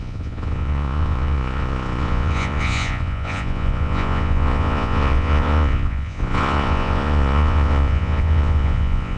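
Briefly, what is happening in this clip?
Dirt bike engine heard from a camera mounted on the bike, running hard and rising and falling in pitch as the throttle is opened and eased off over rough ground, with rattling from the bumps.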